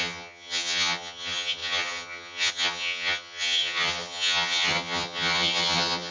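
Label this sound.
skis on snow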